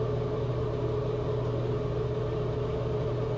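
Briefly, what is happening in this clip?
A steady machine hum: one constant tone over a low drone, unchanging throughout.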